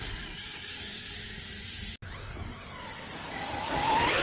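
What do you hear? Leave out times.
Radio-controlled car's motor whining, rising and falling in pitch as the car speeds up and slows on sand.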